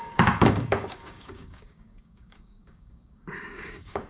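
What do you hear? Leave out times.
Milwaukee electric heat gun blowing.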